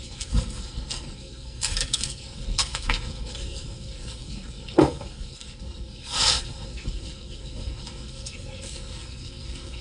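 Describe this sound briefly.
Hands working in a disposable aluminium foil tray and among ceramic bowls: irregular clicks, taps and brief rustles as earth is sprinkled in and dried red chiles are laid in, with a few sharper knocks.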